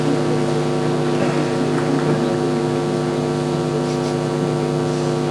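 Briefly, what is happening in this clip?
Steady electrical mains hum: a low, even buzz with several overtones.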